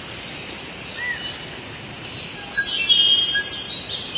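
Forest ambience: several short whistled bird calls and chirps over a steady background hiss, with the loudest trilling calls about three seconds in.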